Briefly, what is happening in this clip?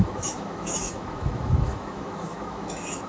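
Metal spoon clinking and scraping on a steel plate while chow mein is eaten: scattered light clicks with a few soft thumps, over a steady background hum.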